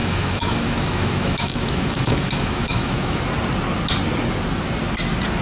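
A small metal spoon stirring in glass tumblers of liquid and clinking against the glass: about eight sharp, irregularly spaced clinks.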